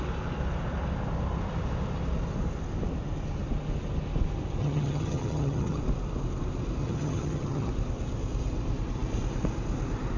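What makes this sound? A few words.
freight train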